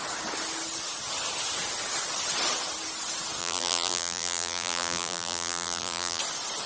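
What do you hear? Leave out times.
Steady rush of water and wind as a Seascape 18 sailboat sails fast, its bow wave hissing along the hull. A faint low hum comes and goes a few times, with a few faint ticks.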